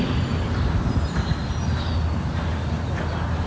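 A steady low rumble, with a few faint, scattered thuds of a horse's hooves on soft arena sand.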